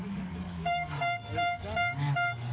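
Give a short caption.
Rally car engine revving through a corner and accelerating away.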